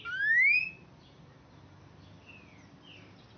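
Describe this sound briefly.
Male green-winged saltator singing.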